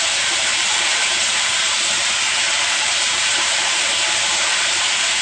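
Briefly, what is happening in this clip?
Water pouring steadily into a closed water tank, heard from inside: a constant loud hiss that does not change.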